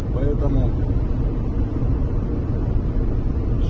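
Steady low rumble of tyre and engine noise inside a car cruising at highway speed, with a few spoken words in the first second.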